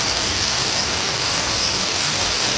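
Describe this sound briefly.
Hand-held concrete cutting saw with a large diamond blade grinding steadily through a concrete slab: a continuous loud, hissing grind with a high whine, unchanged throughout.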